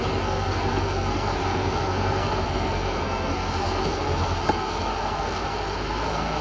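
Suzuki Samurai's 1.3-litre four-cylinder engine running steadily at low speed, heard from inside the cab, with road noise from the dirt track and a single sharp knock about four and a half seconds in.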